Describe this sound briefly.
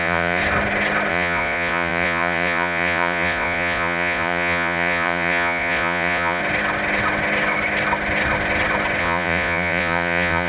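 Steady, loud mechanical running noise.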